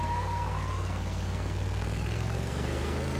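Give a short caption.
Square-body Chevy pickup's engine running loud through an open header on the passenger side, where the exhaust has fallen off the header. It climbs in pitch as the truck accelerates.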